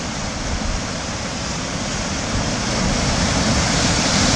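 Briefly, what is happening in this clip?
Rough Atlantic surf breaking and washing over rocks below a low cliff.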